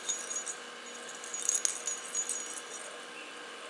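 Bell inside a hollow plastic cat-toy ball jingling faintly in a few short bursts as the ball is moved, loudest a little under two seconds in.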